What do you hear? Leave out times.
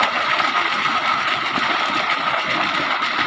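A 7.5 HP electric monoblock water pump running steadily, with water gushing out of its 5-inch delivery pipe.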